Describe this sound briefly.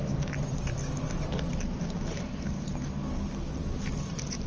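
A tabby cat licking and chewing at crumbs on a mat: soft mouth smacks and small clicks scattered throughout, over a low steady rumble.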